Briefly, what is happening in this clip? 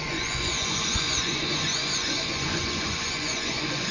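FDM desktop 3D printer at work: its stepper motors whine, rising and falling in pitch again and again as the print head moves back and forth, over a steady hum.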